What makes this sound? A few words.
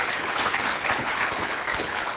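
audience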